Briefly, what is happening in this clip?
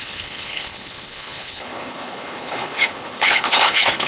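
Bandsaw blade cutting through a laminated wooden guitar neck blank, a steady high hiss.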